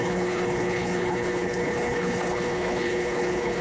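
Steady electrical hum with several fixed tones over a hiss of background noise, with a few faint ticks.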